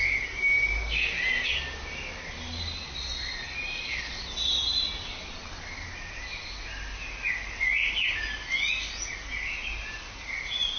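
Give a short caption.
Dawn chorus: several songbirds singing at once, with overlapping chirps, trills and warbled phrases, over a steady low rumble.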